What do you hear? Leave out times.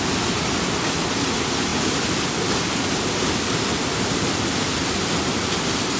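Steady rushing of a fast-flowing mountain stream, an even wash of water noise with no let-up.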